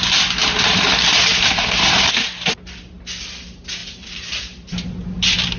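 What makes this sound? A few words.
aluminium foil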